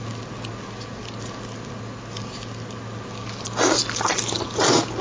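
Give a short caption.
Raw red prawns being shelled and eaten close to a clip-on microphone.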